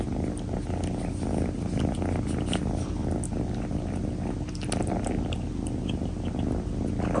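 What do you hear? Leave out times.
Red tabby kitten purring steadily and close up, with many small scattered clicks and rustles over the purr.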